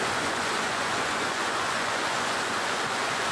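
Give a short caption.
Steady rush of water pouring from inlet spouts into concrete trout-farm raceways.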